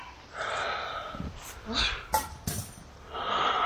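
A person breathing hard, close to the microphone, winded from handling a heavy mattress: two long exhales, about half a second in and again near the end, with a few light knocks between them.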